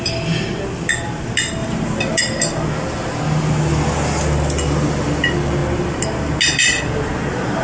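Metal cutlery clinking against a plate, about eight sharp clinks scattered through, with the loudest two close together about two-thirds of the way in.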